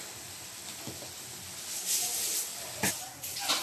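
Chicken pieces frying in a metal wok with a low sizzle, and two sharp clinks of a metal ladle against the wok near the end as the chicken is scooped out.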